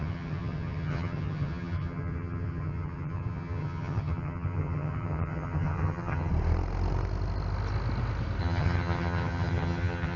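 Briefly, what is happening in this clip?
Case IH 1455 XL tractor's six-cylinder turbo diesel engine running steadily.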